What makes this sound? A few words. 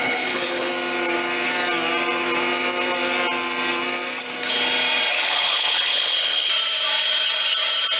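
band saw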